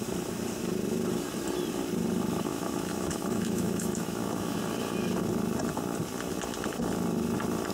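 Domestic cat purring, the purr swelling and fading with each breath about once a second. A few faint clicks and one sharp tick about six and a half seconds in.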